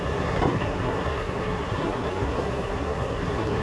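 Steady low rumble of a tow truck running its winch, dragging a submerged landscaping truck up the boat ramp through the water, with a brief knock under a second in.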